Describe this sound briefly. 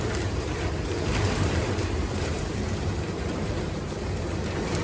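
Hail pelting the translucent roof panels of a sunroom overhead: a dense, steady patter of countless small impacts over a deep drumming from the roof.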